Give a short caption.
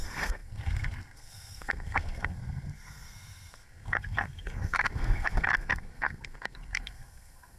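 Muffled underwater sound picked up by an action camera in its waterproof housing: low rumbling and gurgling of moving water that swells in two longer stretches, with many sharp clicks and knocks throughout.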